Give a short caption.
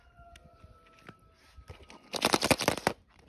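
Small toy cars clattering against each other in a plastic bucket as a hand rummages through them.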